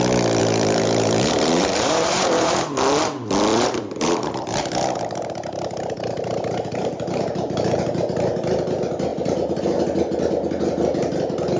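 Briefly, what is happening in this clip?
Freshly installed four-cylinder crosskart engine running on the bench.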